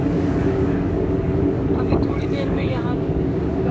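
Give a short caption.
Steady engine drone and road noise heard from inside a moving vehicle's cabin in city traffic, with a few brief higher-pitched gliding tones now and then.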